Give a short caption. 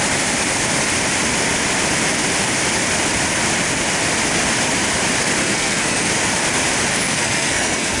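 Water pouring over a weir and churning below it: a loud, steady rush of white water.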